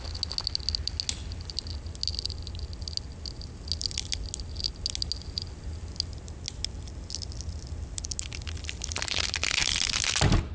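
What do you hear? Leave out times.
Wood crackling and splintering in scattered sharp clicks.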